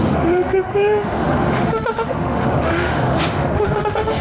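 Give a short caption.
Steady low rumble of jet airliner cabin noise in flight, with short bits of voices over it a couple of times.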